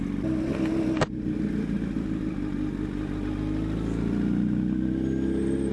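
Honda CBR1000RR Fireblade inline-four engine running at low speed as the bike filters between stopped cars. There is a sharp click about a second in, and the engine note rises gently in the middle.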